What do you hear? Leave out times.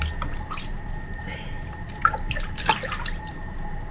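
Water splashing and dripping in a plastic bath basin as a hand scoops and pours it over a baby monkey, in light, irregular splashes.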